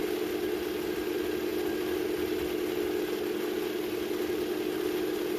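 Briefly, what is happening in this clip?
Simulated engine sound from 1/16 scale RC tanks' sound units, a steady humming engine note while the tanks drive.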